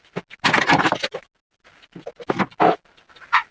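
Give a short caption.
Trim router winding down after being switched off.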